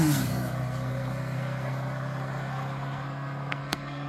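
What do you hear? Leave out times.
Honda Accord's F22 four-cylinder engine with an aftermarket intake, loud as the car drives past.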